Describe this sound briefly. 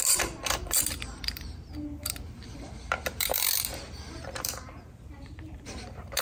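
Small hand ratchet with a bit clicking in short bursts as screws are snugged down, with pauses between the strokes.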